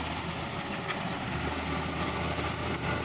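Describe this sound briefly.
Sonalika DI-50 RX tractor's diesel engine running steadily under load while pulling a rotary tiller through wet paddy mud.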